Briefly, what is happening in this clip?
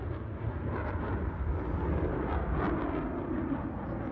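F-16 fighter's single jet engine during a display pass: a loud, continuous rush of jet noise with sharp crackles running through it.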